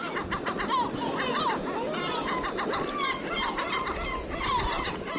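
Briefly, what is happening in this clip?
A flock of birds calling, many short harsh cries repeated rapidly and overlapping.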